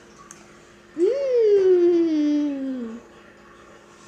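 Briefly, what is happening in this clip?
A child's voice.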